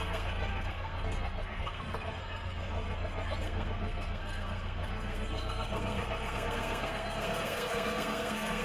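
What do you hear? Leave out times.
Zetor 7011 tractor's four-cylinder Zetor Z7001 diesel engine running steadily, heard close to its upright exhaust stack.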